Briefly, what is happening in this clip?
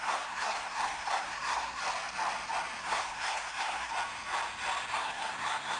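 Hornby R2894XS Duchess OO-gauge model steam locomotive's DCC sound decoder playing steam sounds.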